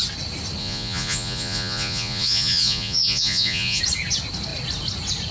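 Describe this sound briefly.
Birds calling.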